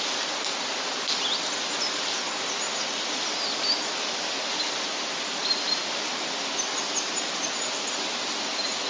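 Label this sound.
outdoor ambience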